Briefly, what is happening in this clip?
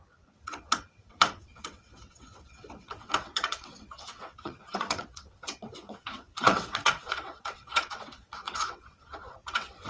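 Irregular clicks, taps and knocks of hands handling the plastic chassis, circuit boards and cables of an opened home theatre unit.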